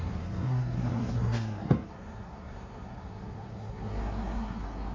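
Potting soil poured from a plastic nursery pot into a large stoneware pot and worked in by hand, with a low hum under it for the first two seconds and one sharp knock about two seconds in.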